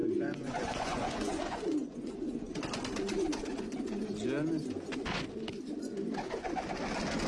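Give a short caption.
A flock of domestic pigeons of Afghan breeds cooing without a break, many low wavering coos overlapping.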